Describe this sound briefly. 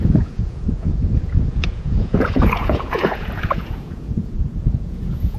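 Small waves slapping and lapping against a kayak hull as it drifts, over a low, unsteady wind rumble.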